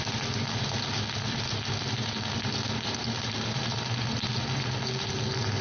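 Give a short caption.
Marinated chicken skewers frying in hot oil on a ridged grill pan: a steady, dense sizzle and crackle.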